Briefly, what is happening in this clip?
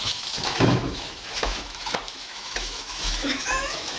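Scattered small clicks, rustling and crunching from people eating and peeling fruit at a table: a citrus peel being torn, a banana being peeled, cheese puffs being eaten.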